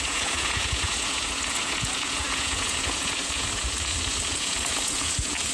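Bicycle tyres rolling over a gravel trail: a steady crackling hiss with small ticks from the stones. Wind rumbles on the microphone of the moving bike beneath it.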